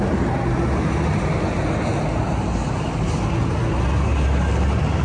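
City street traffic: motor vehicle engines running, with a low engine rumble growing louder about four seconds in.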